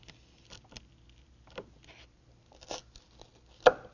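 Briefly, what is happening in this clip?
Razor knife cutting small X slits through a carpet bed liner.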